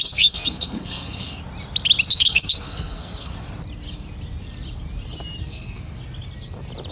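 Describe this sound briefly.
European goldfinches twittering and calling in quick, high trills.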